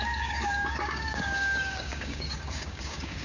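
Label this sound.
rooster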